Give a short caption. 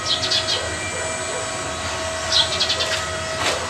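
Small birds chirping on and off.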